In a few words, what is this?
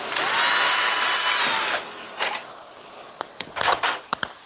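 desoldering gun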